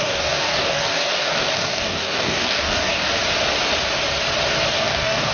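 Lamborghini Miura S Weber-carburetted V12, freshly rebuilt, running steadily on an engine dynamometer at an even, unchanging speed.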